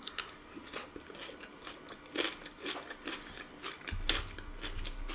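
Close-miked chewing and crunching of a mouthful of burrito bowl: crisp lettuce, cucumber and battered chicken, with short crackly mouth sounds. About four seconds in, a low rumble comes in as a wooden spoon scoops through the glass dish.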